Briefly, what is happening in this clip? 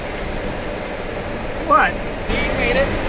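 Steady engine and road rumble heard inside a pickup's cab as it rolls slowly over a rocky dirt track.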